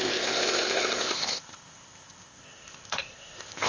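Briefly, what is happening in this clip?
Old outboard motor with its cowling off running in a test barrel of water, its propeller churning the water.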